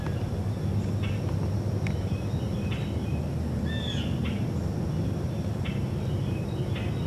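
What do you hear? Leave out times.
Summer woodland in the morning: birds calling and chirping over and over, over a steady high insect drone and a low, even background noise.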